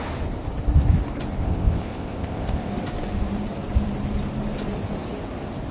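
A homemade steam engine running slowly on low-pressure compressed air, with faint scattered clicks, under a low gusty rumble of wind on the microphone.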